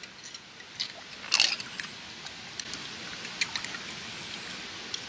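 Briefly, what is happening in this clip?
Metal cutlery being rinsed and rubbed by hand in shallow lake water.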